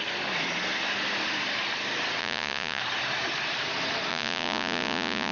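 Several demolition derby cars' engines revving, their pitch falling and rising, over a dense, steady noise of engines and spinning tyres.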